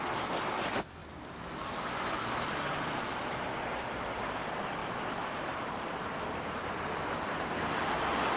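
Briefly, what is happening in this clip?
City street traffic.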